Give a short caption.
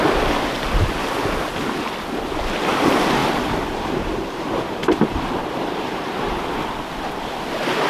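Sea water rushing and splashing along a sailboat's hull as it sails upwind through chop, swelling and easing as the bow meets each wave, with wind buffeting the microphone.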